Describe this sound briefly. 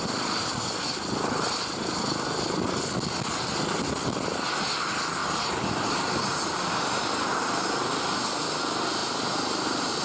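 Airbus Helicopters EC135-family rescue helicopter running on the ground with its main rotor turning: a steady mix of turbine whine and rotor noise.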